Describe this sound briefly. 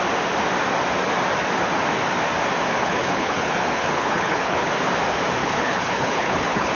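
Water pouring through river sluice gates.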